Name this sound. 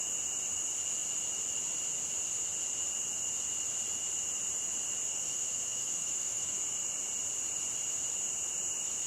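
owl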